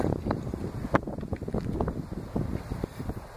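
Wind rumbling on the microphone, with irregular small clicks and crackles throughout.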